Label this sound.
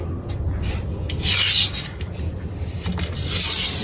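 towel wiping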